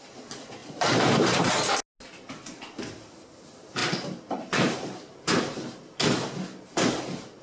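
A loud, noisy burst about a second long that cuts off abruptly, then a run of sharp thumps in a small room, about one every three quarters of a second, made by a person acting out an animal eating.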